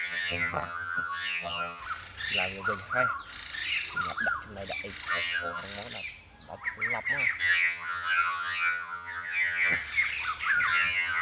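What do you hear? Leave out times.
Many birds squawking and chirping continuously, short calls overlapping thickly.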